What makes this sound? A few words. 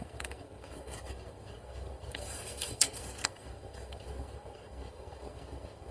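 paper pages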